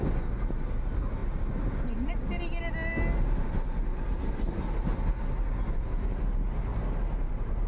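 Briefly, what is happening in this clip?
Steady engine drone and road rumble inside the cabin of a car driving on a highway.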